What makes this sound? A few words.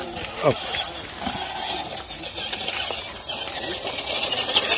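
RC car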